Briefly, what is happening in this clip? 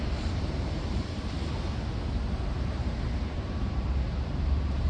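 Road traffic on a city street.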